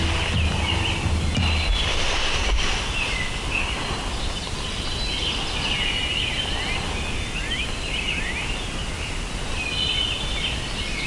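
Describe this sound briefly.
Rio Grande wild turkeys gobbling a few times.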